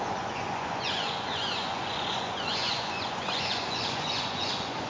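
Woodland birdsong: a songbird singing runs of quick, high chirping notes from about a second in, over a steady low background hiss.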